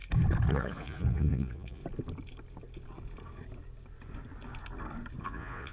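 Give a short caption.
Underwater, a scuba diver's exhaled breath bubbles out of the regulator in loud bursts.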